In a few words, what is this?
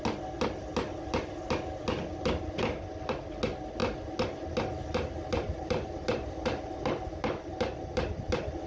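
hammer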